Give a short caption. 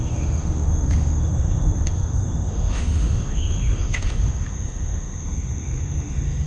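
Steady, high-pitched chorus of insects droning over a low rumble of outdoor noise, with a few faint clicks and knocks late on.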